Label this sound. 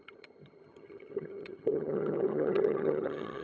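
scuba bubbles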